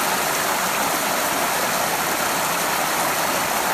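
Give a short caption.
A rocky creek running steadily over stones: an even, unbroken rush of flowing water.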